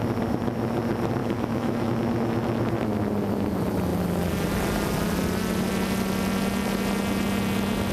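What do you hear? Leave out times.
DJI Phantom 2 quadcopter's electric motors and propellers buzzing in flight over a steady hiss, the pitch shifting a few times as the drone manoeuvres.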